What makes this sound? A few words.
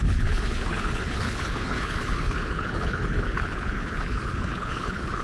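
rain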